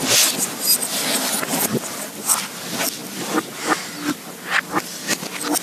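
Scratchy rustling and scuffling of a dog and a cat wrestling on a bedspread, in quick irregular strokes about two or three a second. A single sharp knock right at the start is the loudest sound.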